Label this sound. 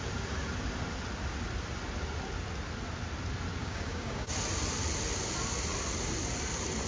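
background noise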